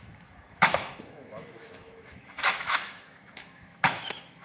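Nerf Mega Rotofury foam-dart blaster firing: a handful of sharp pops and clacks, one to two seconds apart.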